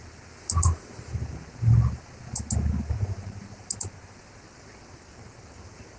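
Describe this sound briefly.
Computer mouse clicking through a meeting participant's microphone.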